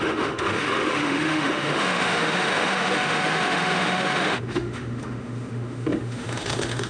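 Hamilton Beach countertop blender puréeing whole sugar snap peas. It runs rough and uneven at first while chopping the pods, then steadier and louder from about two seconds in once the mix has turned to liquid, and cuts off after about four and a half seconds. A few light knocks follow as the jar is handled.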